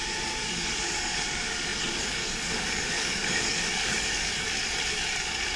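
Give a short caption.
Sodi racing kart's engine running hard at racing speed, heard from an onboard camera as a steady, dense mechanical buzz. The tone shifts a couple of times as the kart goes through the corners.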